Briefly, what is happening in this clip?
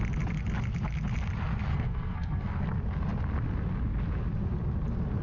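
Steady wind buffeting the camera microphone during a fast mountain bike descent, mixed with the rumble and rattle of the bike and tyres over the dirt trail.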